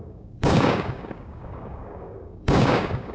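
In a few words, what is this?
explosion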